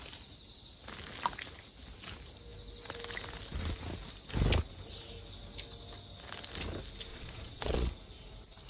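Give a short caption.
Small songbirds bathing in a bird bath: several short splashes and wing flutters in the water, with high chirps.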